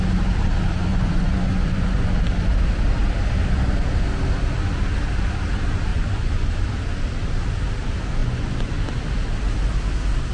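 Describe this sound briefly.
Road traffic on a wet street.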